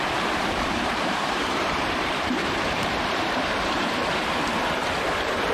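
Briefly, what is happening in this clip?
Shallow river running fast over a rocky riffle.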